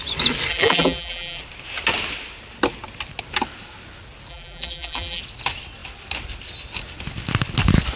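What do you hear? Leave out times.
Hands refitting a pencil ignition coil and the plastic engine cover on a Renault Clio Mk 3.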